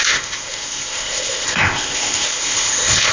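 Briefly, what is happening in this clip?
Irregular metallic clinks and rattles of metal tools and bicycle parts being handled at a repair stand, a dozen or so sharp knocks spread unevenly.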